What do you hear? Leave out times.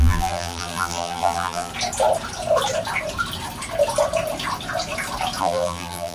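Water pouring from a spout into an open-air bath, a steady patter of small splashes and trickling.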